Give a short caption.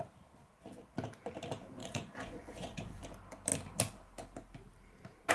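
K'nex plastic rods and connectors being handled and snapped together, with irregular clicks throughout.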